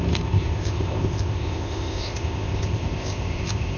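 Manual hedge shears snipping through a hedge, a sharp clipping click about every half second, over the steady low hum of an idling truck engine.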